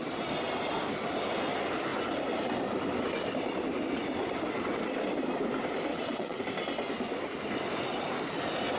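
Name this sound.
freight train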